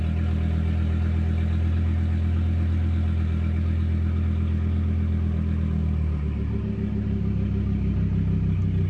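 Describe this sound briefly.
Volvo S60 R's turbocharged 2.5-litre five-cylinder idling through a straight-piped 3-inch exhaust with a race cat and no muffler, after a cold start. The note is steady.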